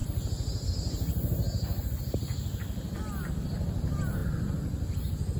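Outdoor ambience dominated by a steady low rumble, with a few faint, short sliding bird chirps a little past the middle.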